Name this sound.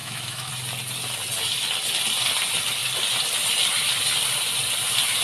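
sizzling food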